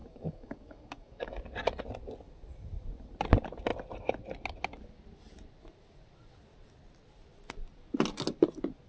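Scattered light clicks, rattles and knocks of small hard objects being handled, likely fishing tackle, busier in the first few seconds, with louder knocks about three and a half seconds in and again around eight seconds.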